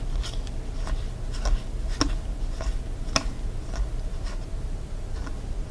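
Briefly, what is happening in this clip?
Trading cards handled and sorted by hand: irregular light clicks and snaps of card stock against card stock and a plastic card holder, over a faint low hum.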